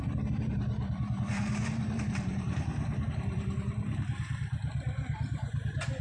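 A small engine idling with a rapid, steady low throb, and two brief clicks over it.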